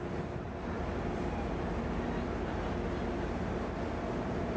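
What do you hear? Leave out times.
A cruise ship's engines and machinery droning steadily under way: a loud, even rumble with a constant hum of several low tones.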